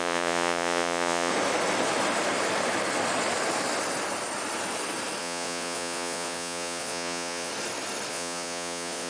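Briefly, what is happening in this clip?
Hot air balloon's propane burner firing.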